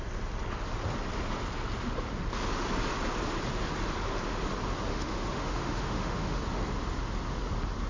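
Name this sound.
ocean waves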